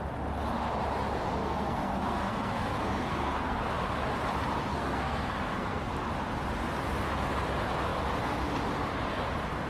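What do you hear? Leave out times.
Road traffic: a steady hiss of passing cars with a low rumble underneath, swelling and easing in slow waves as vehicles go by.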